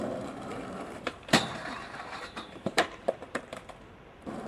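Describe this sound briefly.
Skateboard wheels rolling on concrete.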